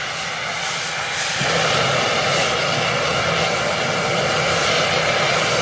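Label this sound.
steam locomotive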